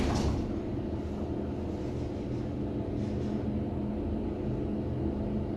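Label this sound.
elevator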